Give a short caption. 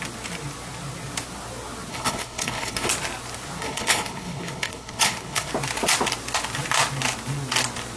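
Plastic Rubik's Cube layers being turned by hand.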